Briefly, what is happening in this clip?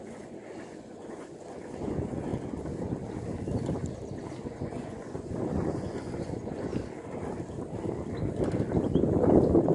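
Bicycle ride recorded on a handheld camera.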